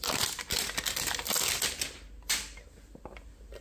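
A small Pokémon card mini tin and its wrapping being handled to open it: a quick run of crackles and clicks for about two seconds, one more burst a little later, then a few faint ticks.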